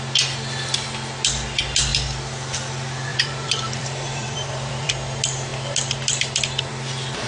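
Torque wrench clicking as the rocker shaft bolts on a Duramax cylinder head are tightened to 30 ft-lb: scattered sharp metallic clicks, some in quick runs, over a steady low hum. Just before the end a louder pulsing low hum starts.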